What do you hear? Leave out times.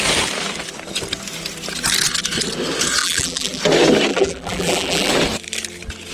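Dry brush and twigs rustling and scraping as gloved hands reach in and pull out litter, with plastic and paper crinkling.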